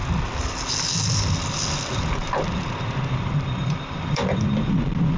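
A tractor engine running steadily, with a brief rushing hiss about a second in and two sharp knocks, the louder one about four and a half seconds in.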